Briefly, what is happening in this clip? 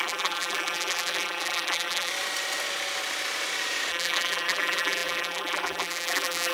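iRobot Roomba 694 robot vacuum running over rough outdoor concrete and asphalt: the steady whir of its vacuum motor and brushes, with several steady whining tones.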